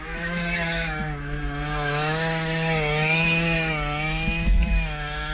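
Go-kart's small two-stroke strimmer engine held at high revs as the kart drives, its pitch wavering slightly up and down. A low bump comes about five seconds in, and the engine eases off near the end.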